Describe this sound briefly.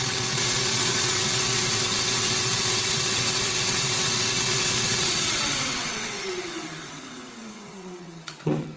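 Shop vacuum used as the track saw's dust extractor running steadily.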